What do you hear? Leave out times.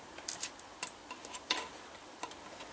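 Metal paint tin lid being levered off with a screwdriver: irregular sharp metallic clicks and taps as the tool works around the rim.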